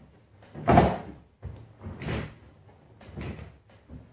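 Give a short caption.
Washed laundry being pulled by hand out of the drum of a Samsung front-loading washing machine. A series of irregular rustles and soft knocks.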